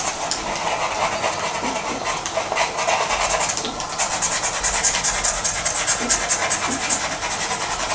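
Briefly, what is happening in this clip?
Pastel pencil scratching across pastel mat paper in many short, quick strokes, with brief pauses between runs of strokes.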